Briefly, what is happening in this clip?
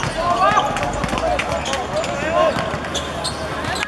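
Players shouting to each other during a small-sided football game, with the ball being kicked and footsteps on the hard court, many short knocks among the voices.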